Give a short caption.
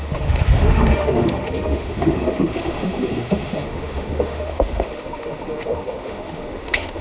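Underwater scuba regulator breathing.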